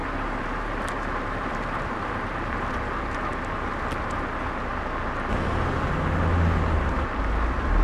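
Steady motor-vehicle running and road noise, with a deeper engine rumble coming in about five seconds in and growing louder near the end.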